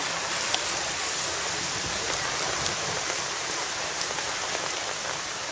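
Heavy typhoon rain falling on an umbrella overhead: a steady hiss with scattered sharp ticks of single drops.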